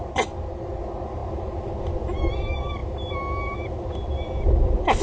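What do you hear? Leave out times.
Peregrine falcon calls at a nest box.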